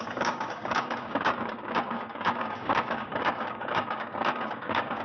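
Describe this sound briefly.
Flywheel-driven mechanical power press running and cutting hex nut blanks from oiled steel bar. Its strokes clank in a rapid, even rhythm over the steady run of the flywheel and drive.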